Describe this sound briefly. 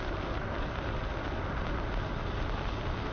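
Wind rushing over the microphone and wet tyres hissing on a rain-soaked road as an electric bike rides at speed.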